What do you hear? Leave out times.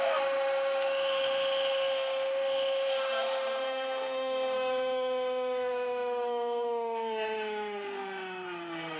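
Brazilian TV commentator's drawn-out goal call, 'Gol!', celebrating a goal.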